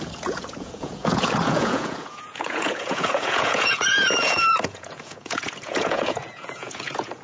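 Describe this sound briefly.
Ice being broken and stirred in a plastic stock-water trough with a long-handled tool.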